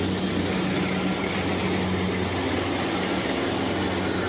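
Kubota DC-60 rice combine harvester's diesel engine running steadily at close range, a constant low hum with a working clatter over it.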